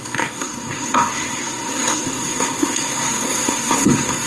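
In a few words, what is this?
dog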